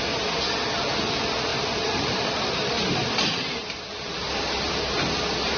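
Steady, dense mechanical noise of a running PVC shoe injection molding machine, with a brief click about three seconds in and a short dip in level just after.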